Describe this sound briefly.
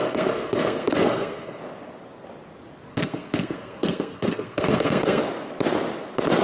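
Ghost Machine 2.0 firework cake firing a rapid series of shots and aerial bursts.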